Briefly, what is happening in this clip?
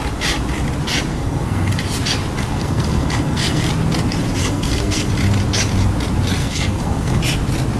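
Scissors cutting thin white card: an irregular run of short snips and scrapes as the blades close through the card, over a faint low hum.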